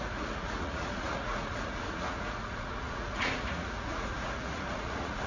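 Steady low room hum, with one short sharp clack about halfway through.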